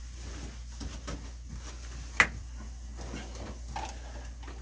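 Low steady hum with faint scattered ticks and one sharp click about halfway through.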